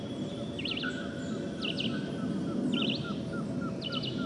Pedra Grande, Cantareira - São Paulo - Brazil Atlantic Forest - Pedra Grande - city overview
An overview of the endless city that is engulfing the forest...